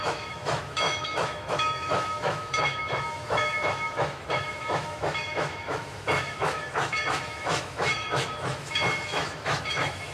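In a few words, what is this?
steam locomotive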